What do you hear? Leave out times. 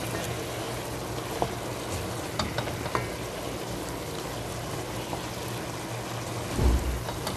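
Spiced mutton sizzling in oil in a pan.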